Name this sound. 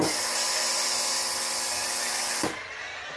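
laugh track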